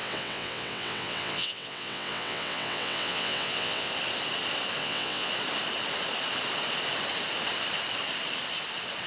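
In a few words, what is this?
waves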